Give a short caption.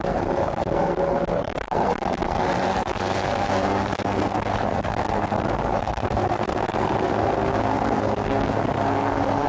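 Motorcycle engine running while riding at road speed, a steady drone whose pitch drifts slightly up and down as the speed changes.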